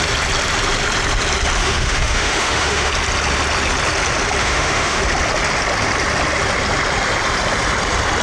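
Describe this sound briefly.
Small stream running and trickling over stones, a steady rushing water sound.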